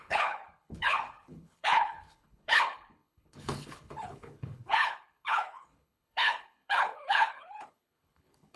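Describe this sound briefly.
A dog barking in alarm, as at a ring at the door in the night.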